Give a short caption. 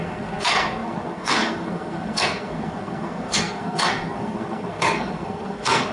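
Body filler spreader scraping filler onto a steel car fender in short strokes.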